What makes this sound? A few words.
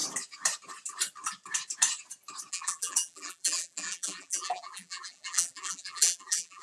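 frying pan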